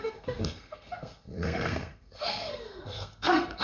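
French bulldog growling in play, mixed with a woman's imitation barks and growls, in short irregular bursts with the loudest near the end.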